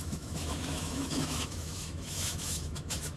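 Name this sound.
cardboard box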